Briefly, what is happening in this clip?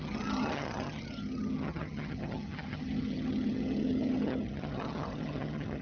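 Motorcycle engine running while riding along a road.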